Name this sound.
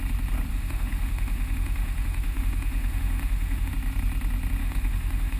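vehicle engine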